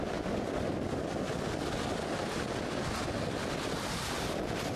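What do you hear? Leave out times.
Small shore waves breaking and washing up the sand.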